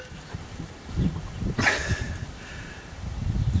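A single sharp metallic clink with a brief ring as a steel rock hammer is set down on a wooden stump among lumps of coal. Softer scraping and rustling follow as coal lumps are handled.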